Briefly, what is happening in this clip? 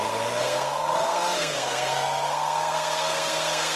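Suzuki GSX-R750 inline-four with a Yoshimura R-11 slip-on exhaust, heard from the rider's seat, pulling away and running.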